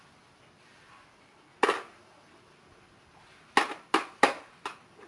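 Hand tools knocked against each other and a toolbox: one sharp knock about one and a half seconds in, then five quick knocks close together near the end.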